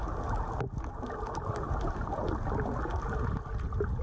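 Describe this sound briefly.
Muffled water noise recorded underwater: sloshing and gurgling with occasional knocks.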